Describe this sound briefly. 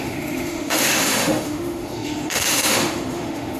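Stick (arc) welding on a steel door.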